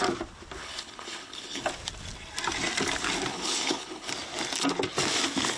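Rustling and light scraping as a clear plastic box of wood shavings is tipped and handled among plant stalks, with scattered clicks and a sharp knock about four and a half seconds in.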